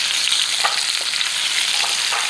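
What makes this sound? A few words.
frying fish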